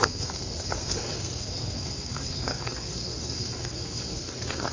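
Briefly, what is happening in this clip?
Steady high-pitched drone of insects, with scattered light clicks and rustles of dry peanut shells as chipmunks pick through a bowl of peanuts.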